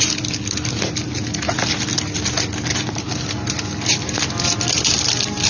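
Clear cellophane packaging crinkling in irregular crackles as a packaged carnival costume set is handled, over a steady low hum.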